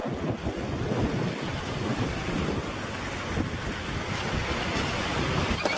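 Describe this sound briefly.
Road noise from a car driving on a wet street: a steady hiss of tyres on water.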